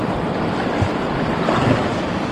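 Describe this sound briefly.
Rushing river water against a rowed raft, a steady noisy wash with wind buffeting the microphone.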